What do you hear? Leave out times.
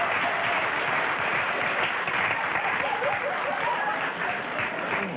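Large studio audience laughing, with applause mixed in, at a steady level.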